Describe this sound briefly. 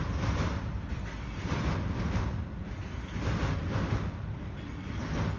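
Freight train's wagons rolling over a railway bridge.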